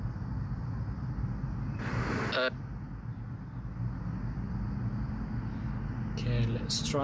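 Steady low background rumble, with a short clipped snippet of a man's voice about two seconds in and speech starting again near the end.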